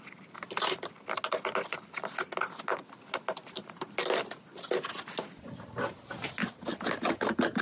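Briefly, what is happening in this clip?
Scattered light clicks, taps and scrapes of wooden lamp parts being handled and fitted together: a disc cover pressed into the turned walnut base.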